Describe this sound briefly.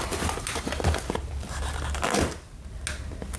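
Clear packing tape being picked at and torn from a cardboard shipping box by hand: a run of short, irregular crackling rips, a few louder than the rest.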